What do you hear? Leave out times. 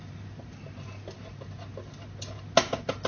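Cheese being grated by hand on the coarse side of a box grater over a stainless steel bowl: faint rhythmic rasping strokes.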